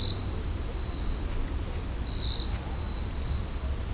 La Angostura, Guanajuato, Mexico - Ambiente en La Angostura.
Atmosphere in La Angostura.
A little inhabited place.
I made this recording on march 13th, 2022, at 7:02 p.m.
I used a Tascam DR-05X with its built-in microphones and a Tascam WS-11 windshield.
Original Recording:
Type: Stereo
Un lugar poco habitado.
Esta grabación la hice el 13 de marzo de 2022 a las 19:02 horas.
Guanajuato, México, 12 March 2022